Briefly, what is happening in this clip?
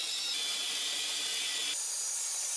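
Pencil scratching along a steel ruler as a wooden block is marked out.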